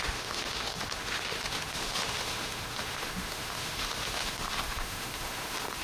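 Irregular crackling and clicking over a steady hiss.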